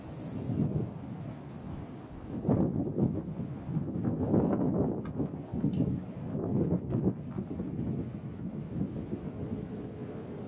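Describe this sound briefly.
Strong, gusty wind buffeting the microphone: a low, rough noise that swells and fades in surges.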